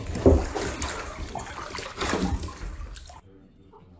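Water splashing and sloshing in a filled bathtub, uneven and loud, cutting off abruptly about three and a half seconds in.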